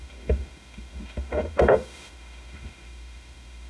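Handling noise from makeup items being put down and picked up: a dull thump about half a second in, then rustling and one loud knock just before two seconds in.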